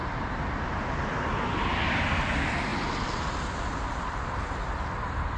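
A car driving on a wet road: a steady low rumble with tyre hiss, and the hiss swells and fades about one and a half to two and a half seconds in.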